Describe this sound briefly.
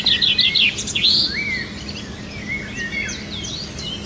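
Small songbirds singing and chirping.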